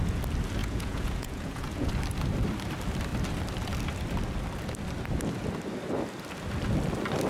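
Heavy rain falling on the vehicle, with many individual drops striking close by as sharp ticks over a steady low rumble.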